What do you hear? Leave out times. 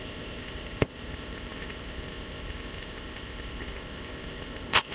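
Steady rumble of passing city road traffic.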